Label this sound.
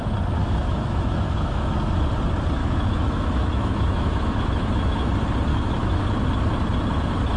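truck engine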